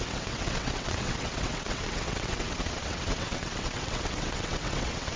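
Steady, even hiss of a recording's noise floor, with no other sound on top.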